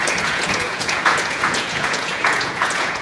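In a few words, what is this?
applause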